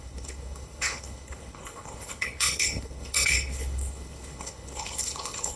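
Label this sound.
spoon and glass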